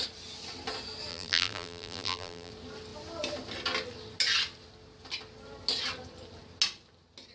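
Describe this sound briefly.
Metal spoon stirring and scraping chickpea curry around a metal kadai.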